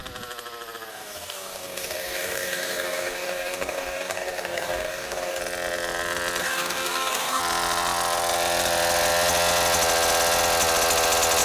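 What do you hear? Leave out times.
RCMAX 90cc two-stroke petrol engine of a large-scale HPI Baja RC car.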